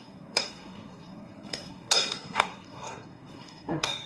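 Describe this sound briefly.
A metal spoon stirring macaroni salad in a glass bowl, clinking against the glass about a dozen times at irregular intervals over a steady low hum.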